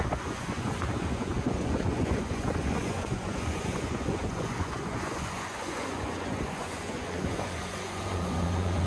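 Boat under way at trolling speed: wind buffeting the microphone over the rush of the wake, with a steady low hum from the outboard engine. The sound drops out briefly near the end.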